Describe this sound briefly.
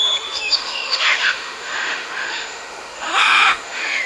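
Tropical forest birds calling over a steady hiss: several kinds mixed, with repeated short falling whistles, a brief trill, and harsh calls.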